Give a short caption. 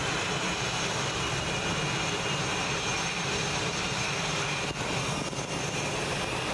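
F/A-18 jet engines running at taxi power.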